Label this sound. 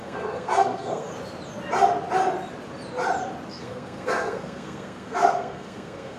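dog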